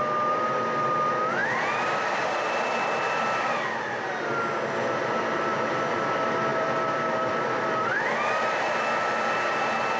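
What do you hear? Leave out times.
Cecotec Conga Rockstar 10000 Nebula cordless vacuum running.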